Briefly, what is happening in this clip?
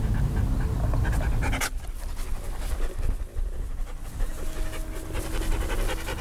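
Large black poodle panting close to the microphone.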